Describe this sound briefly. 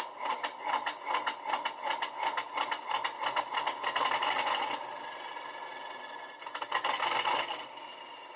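Recorded Class 37 English Electric diesel engine sound from a model locomotive's sound decoder, played through a small speaker.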